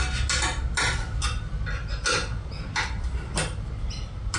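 Allen key clicking on the bolts of an exhaust cut-out cap on a motorcycle header as it is turned and repositioned: a dozen or so light metal ticks at an uneven pace.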